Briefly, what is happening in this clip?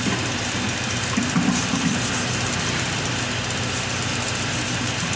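Steady rushing background noise with a low hum, over which water splashes and hands rub on a wet brass statue a few times.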